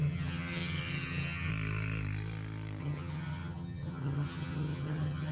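ATV engine held at high, steady revs as it churns through a mud pit, with mud and water splashing. About four seconds in, the revs drop briefly and climb straight back up.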